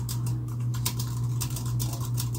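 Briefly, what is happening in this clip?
Typing on a computer keyboard: a quick, irregular stream of key clicks with brief pauses, over a steady low hum.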